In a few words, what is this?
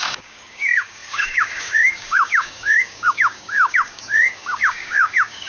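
lyrebird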